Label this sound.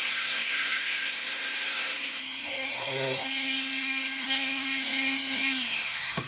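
rotary tool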